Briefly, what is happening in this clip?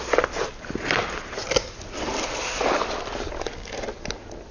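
Corrugated cardboard and paper rustling and crinkling as they are handled, with cord being pulled through holes in the cardboard. A few sharp clicks or taps stand out.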